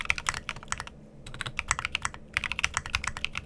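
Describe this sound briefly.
Fast, steady typing on an LZ Phase custom mechanical keyboard. It has a polycarbonate bottom housing and plate, lubed and filmed Cherry-top SP-Star Sacramento switches, and tall SA-profile keycaps. Keystrokes come in quick runs.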